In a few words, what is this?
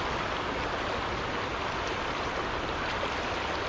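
river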